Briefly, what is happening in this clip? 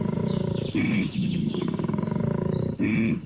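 Koala bellowing: a deep, rasping, snore-like call in repeated cycles of drawn-in and pushed-out breaths.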